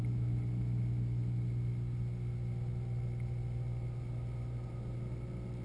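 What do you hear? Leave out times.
Steady low hum of an aquarium circulation pump, heard through the water by a camera submerged in the saltwater tank, with fainter steady tones above it.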